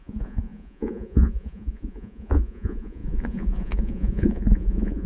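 Mountain bike setting off down a loose gravel trail and picking up speed: a low wind rumble on the bike-mounted camera's microphone grows louder, with clicks and rattles from the tyres on stones.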